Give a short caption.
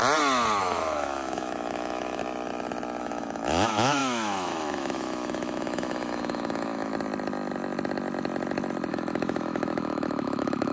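Ported Homelite two-stroke chainsaw with a simple straight-out muffler, cutting through a log at full throttle, the revs sagging and recovering under load.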